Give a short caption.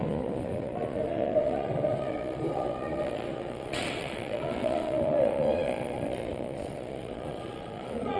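Ice hockey game in an echoing indoor rink.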